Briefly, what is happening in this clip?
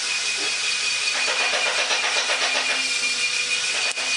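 A steady hiss with faint humming tones beneath it and a few light ticks and taps.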